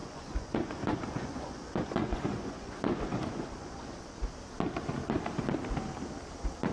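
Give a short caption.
Aerial firework shells bursting: a dozen or so sharp bangs at uneven spacing, some in quick pairs, each trailing off in a short echo.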